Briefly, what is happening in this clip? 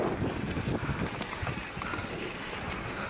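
Wind buffeting the microphone of a camera riding on a mountain bike down a rough dirt singletrack, with the tyres rumbling over the dirt and the bike rattling over bumps.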